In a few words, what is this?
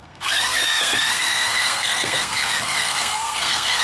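power drill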